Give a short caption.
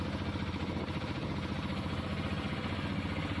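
Engine of a road vehicle running steadily under way, with a fast, even pulsing.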